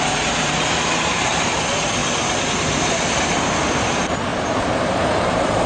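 Articulated city bus engine running as the bus pulls away, mixed with street traffic noise. The sound changes abruptly about three and a half seconds in.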